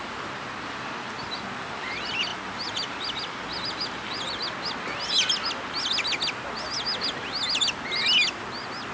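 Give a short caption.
Juvenile Eurasian coots begging while an adult feeds them: many short, thin, high squeaky calls, some in quick runs.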